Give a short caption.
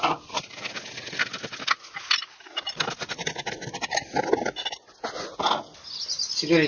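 Quick clicks and light knocks from a hand tool undoing fasteners in a car's engine bay, some in fast runs.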